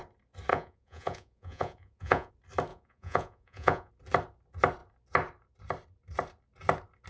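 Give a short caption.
A kitchen knife chopping carrot batons into dice on a wooden cutting board.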